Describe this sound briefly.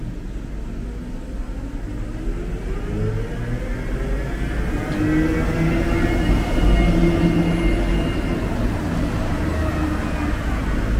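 A city bus driving past along with street traffic, its motor's whine rising in pitch as it approaches and falling away as it passes, with a car following close behind.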